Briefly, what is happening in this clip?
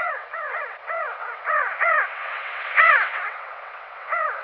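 A flock of birds calling.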